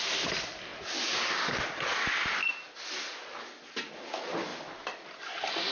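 Polythene dust sheeting being handled and rustled, in a few swells of crinkling noise over the first two and a half seconds, the loudest a little after two seconds in, followed by scattered light knocks and clicks.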